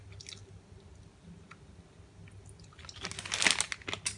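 Plastic food wrapper crinkling in the hand, with a few faint ticks at first and then a loud burst of crackling about three seconds in as the pack is turned over.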